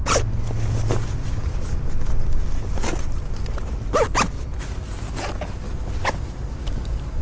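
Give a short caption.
A zipper being worked in short rasping pulls, about ten at irregular intervals, over a steady low rumble.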